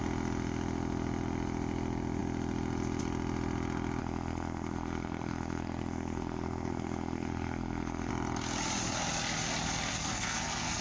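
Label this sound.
wood chipper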